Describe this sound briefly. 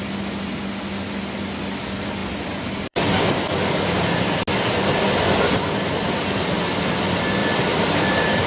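Belt filter press and the dewatering plant machinery around it running: a steady mechanical drone with a low hum.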